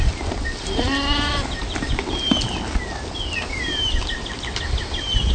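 A sheep bleats once, a single call lasting under a second, about half a second in, with small birds chirping.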